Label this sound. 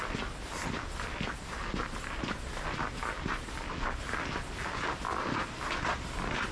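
footsteps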